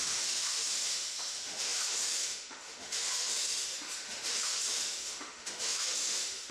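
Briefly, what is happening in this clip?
Jelly bean weighing and tub-filling line running.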